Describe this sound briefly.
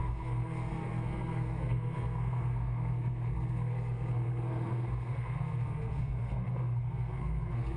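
Suzuki Swift Sport Stage 2's four-cylinder engine running hard under track driving, heard from inside the cabin over tyre and wind noise. The engine note changes pitch as the revs rise and fall through the corners and gear changes.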